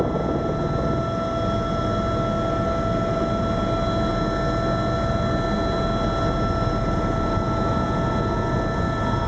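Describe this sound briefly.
Helicopter engine and rotor heard from inside the cabin during lift-off and climb: a steady, loud rumble with constant high whining tones over it.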